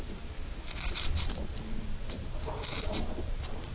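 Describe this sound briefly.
Single felting needle stabbing through wool roving, a handful of short, faint, sharp pokes at irregular intervals while a thin strand of black wool is tacked in place.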